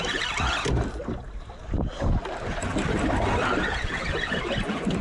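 Wind and water noise around a small fishing boat, with a sharp knock about half a second in and a duller thump about a second after it.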